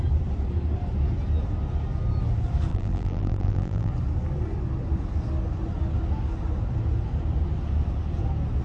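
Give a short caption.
Steady low rumble of a boat's engine running while under way.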